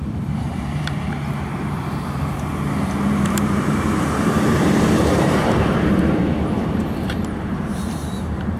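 A car passing on the street, its noise swelling and fading over a few seconds about halfway through, over a steady low hum.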